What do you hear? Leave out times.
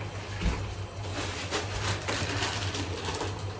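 Kitchen food-prep handling.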